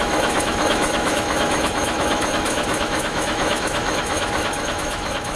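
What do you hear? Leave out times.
Manek N-2 wire nail making machine running: a rapid, even mechanical clatter from its cutting and heading strokes, over a steady hum.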